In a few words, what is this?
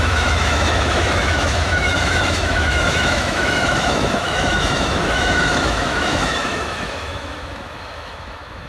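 passenger train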